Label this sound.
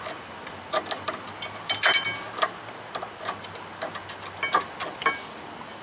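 brake pad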